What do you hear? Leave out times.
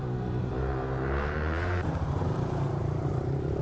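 Yamaha R15 V3's single-cylinder engine running through an aftermarket full-system Akrapovic exhaust at low road speed, its note rising and falling with the throttle.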